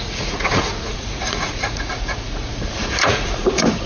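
Lid of a roof-mounted aluminium box on stainless steel hinges being shut: a few faint clicks, then two sharp knocks close together near the end as it closes.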